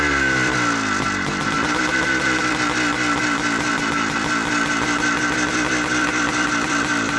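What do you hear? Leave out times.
Vintage air-cooled single-cylinder two-stroke dirt bike engine being revved on the stand: the throttle is blipped again and again, each rev climbing quickly and dying away.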